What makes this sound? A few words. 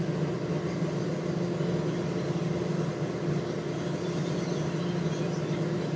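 machine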